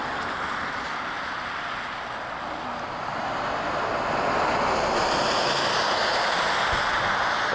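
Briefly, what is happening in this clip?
Road traffic on a busy multi-lane road: a steady rush of tyre and engine noise from passing cars and vans.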